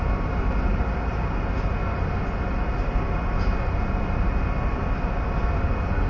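Steady low drone of a Lake Ashi sightseeing cruise ship's engines heard from on deck while under way, mixed with a constant rush of wind and water.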